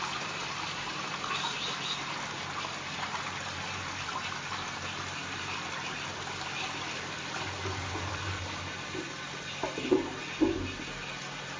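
The end of a toilet flush: water swirling in the pan and the cistern refilling with a steady hiss that slowly fades. Two short loud knocks come a little past halfway, and a lighter knock near the end as the wooden seat lid is handled.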